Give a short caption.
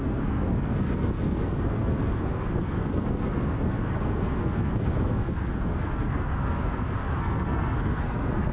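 Steady road and wind noise from a car driving on a highway, with wind buffeting the microphone.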